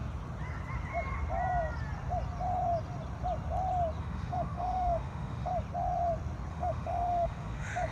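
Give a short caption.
Morning birdsong.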